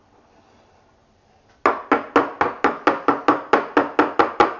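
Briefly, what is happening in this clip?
Coffee gear knocked on a hard kitchen surface: a few single knocks.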